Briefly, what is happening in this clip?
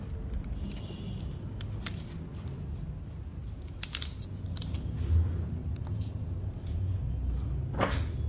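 Small wooden kit parts, a servo bracket and screws being handled and fitted together by hand: scattered light clicks and taps of wood and metal.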